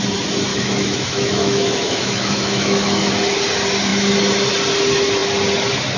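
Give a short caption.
Steady hum of factory machinery, electric motors or fans running, with an even low drone and a higher tone above it.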